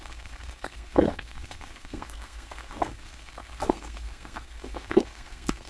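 Close-miked eating sounds: an irregular run of small clicks and soft smacks, as of chewing food and chopsticks touching dishes.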